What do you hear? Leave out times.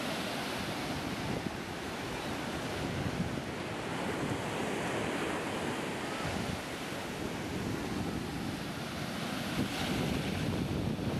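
Ocean surf breaking and washing up a sandy beach: a steady rushing that swells now and then, with wind buffeting the microphone.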